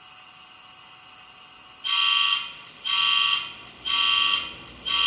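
Bachmann Class 66 model locomotive's DCC sound decoder playing the start of its engine start-up sequence: five evenly spaced alarm beeps about a second apart, beginning about two seconds in, through the model's small on-board speaker.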